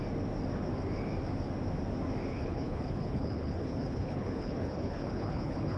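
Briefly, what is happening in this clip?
Night ambience: insects trilling steadily in a high, fast-pulsing note over a continuous low rumble.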